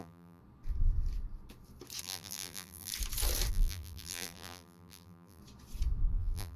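A Magic: The Gathering booster pack's wrapper being torn open, a crinkly tearing and rustling that starts about two seconds in and lasts about three seconds. Dull handling bumps come before and after it.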